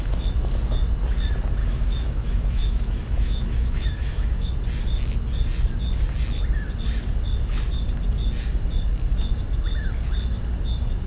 Soundscapes > Urban
AMBSea-Summer Predawn along Intracoastal Waterway, waves lapping, fish jumping, crickets, frogs, passing traffic, passing boat, 445AM QCF Gulf Shores Alabama Zoom F3 with LCT 440 Pure
Predawn along the Instracoastal Waterway. Crickets, waves lapping, passing traffic, passing boat traffic, 4:45AM